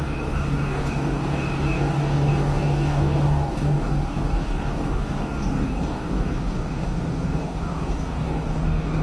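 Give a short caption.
A 1971 Büssing DE double-decker bus's diesel engine idling steadily at a constant low pitch.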